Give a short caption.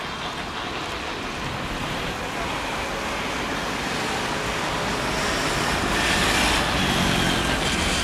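Boeing 777's twin jet engines at takeoff thrust during the takeoff roll.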